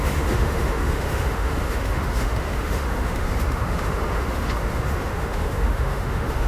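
Steady outdoor background noise: a constant low rumble with a hiss above it and a few faint ticks.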